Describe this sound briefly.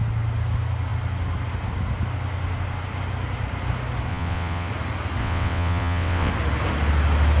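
KiHa 54 diesel railcar pulling away from the station and approaching, its diesel engine droning low under load and growing steadily louder.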